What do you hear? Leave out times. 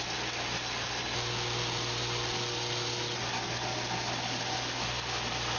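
Washer and screw assembly machine running: the vibratory bowl feeder gives a steady low hum under a continuous metallic rattle of screws moving along the feed tracks and drum.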